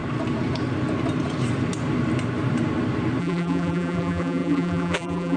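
Raw pork belly cubes frying in about an inch of hot oil in a cast-iron pot, a steady sizzle over the running range hood fan. Near the end the metal bowl they are tipped from knocks twice against the pot.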